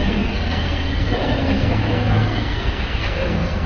TV tower, floor - empty space
TV tower berlin, empty room 1st floor, temporary artspace, preparations for a press conference.
Berlin, Deutschland, 7 September 2010